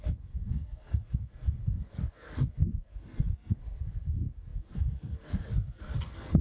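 Irregular low thuds and rubbing noise close to the microphone, going on throughout, with a sharp click near the end.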